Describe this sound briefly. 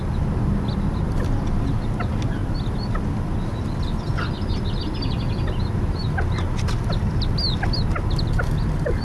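California quail chicks peeping.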